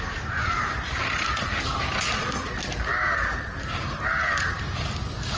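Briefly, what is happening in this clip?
Crows cawing faintly.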